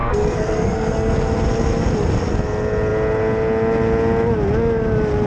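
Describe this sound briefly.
2017 Yamaha R6's inline-four engine with a Spark exhaust running hard on track, with wind rush on the onboard camera.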